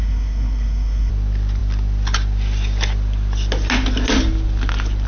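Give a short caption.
Plastic CD jewel case being opened and handled: a few faint clicks.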